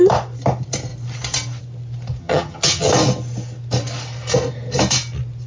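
A paper ball knocking around inside a paper cup: a string of sharp, irregular taps and rattles, some in quick clusters, over a steady low hum.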